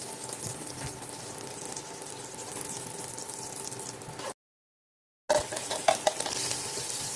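Cabbage and egg omelet patties sizzling in hot oil in a nonstick pan, a steady frying hiss. The hiss drops out for about a second a little past halfway, then returns with a few sharp clicks, and stops short of the end.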